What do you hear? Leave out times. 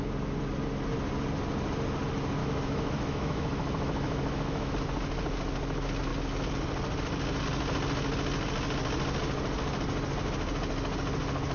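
Helicopter engine and rotors running steadily: a constant hum with a wash of noise that does not change.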